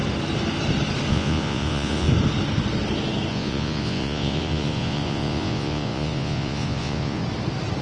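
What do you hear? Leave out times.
Semi truck's diesel engine running at low speed as the tractor-trailer reverses into a dock, a steady hum under continuous rushing noise.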